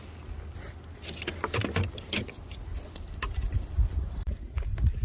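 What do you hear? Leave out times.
Rock and gritty dirt scraping and clattering in several bursts as a chunk of jasper is worked out of the ground and handled.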